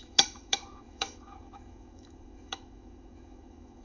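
Metal spoon clinking against a dish or bowl: a quick run of sharp clinks in the first second and a half, the second the loudest, and one more near three seconds.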